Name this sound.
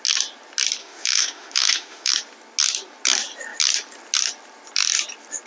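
torque wrench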